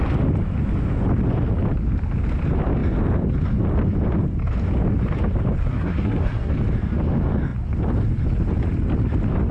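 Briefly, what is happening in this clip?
Mountain bike ridden fast down a rough dirt trail: wind rushing over the camera microphone over the rolling of the tyres, with a steady stream of knocks and rattles as the bike hits roots and rocks.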